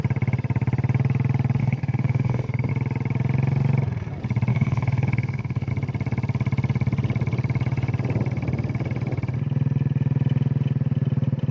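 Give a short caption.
Small motorcycle engine running under way.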